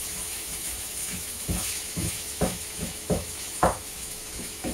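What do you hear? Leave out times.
Chicken empanada filling sizzling in a frying pan with a steady high hiss, while a spoon stirs it and knocks against the pan about twenty times at an irregular pace.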